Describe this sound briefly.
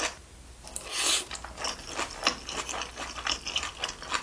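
Close-miked chewing of a large mouthful of noodles and kimchi: continuous wet smacking and squishing mouth sounds.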